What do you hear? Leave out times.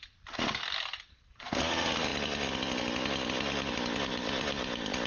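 Bilt Hard TNA-0006 58cc two-stroke chainsaw being pull-started for the first time with the choke out.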